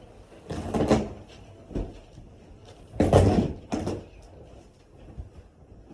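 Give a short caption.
Old carpet and its foam pad being pulled up, folded back and dragged across the floor: a series of rustling, scraping swishes with low thumps.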